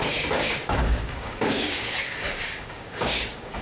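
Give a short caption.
Punches and kicks landing on bodies and padded gloves in full-contact karate sparring.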